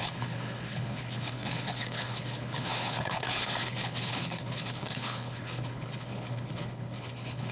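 Paper rustling with soft scattered taps and clicks as the cards and pages of a handmade paper envelope book are handled. Busiest in the middle, quieter near the end.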